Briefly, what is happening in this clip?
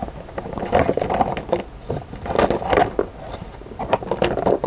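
Handling noise: scattered clicks, taps and rustles of things being moved about on the desk, such as marker pens and paper.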